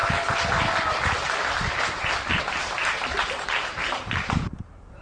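Audience applauding, many hands clapping, until it cuts off suddenly near the end.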